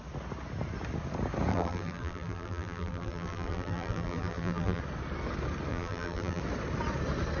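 Steady wind and road noise from riding a motorbike along a city street, swelling briefly about one and a half seconds in.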